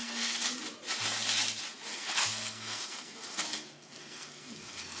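A graham cracker being crumbled by hand inside a plastic bag: the bag crinkles and crackles in irregular bursts, dying down near the end.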